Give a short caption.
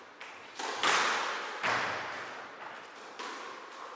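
Squash rally.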